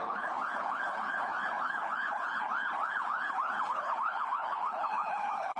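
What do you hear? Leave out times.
Loud street commotion of a crowd with many sharp cracks and bangs.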